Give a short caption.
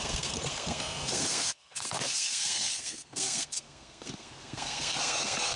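Steam cleaner hissing as it sprays steam, with two louder blasts.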